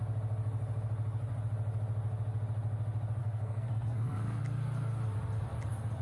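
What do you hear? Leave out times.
Yamaha R15 V3's single-cylinder engine idling steadily.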